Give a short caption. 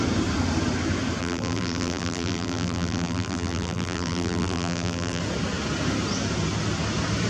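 Steady low rumble and hiss of outdoor background noise, with faint short high chirps now and then.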